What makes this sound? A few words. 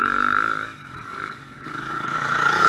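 motorcycle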